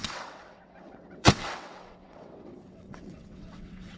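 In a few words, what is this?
shotgun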